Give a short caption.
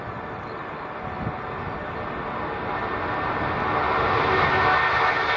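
Boeing 747-400 freighter's four turbofan engines at takeoff thrust as it lifts off and climbs away: whining engine tones fall in pitch as it passes.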